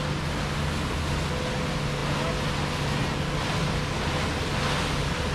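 Deck boat's outboard motor running steadily under way through large waves, with water rushing past the hull and wind on the microphone in a steady even roar.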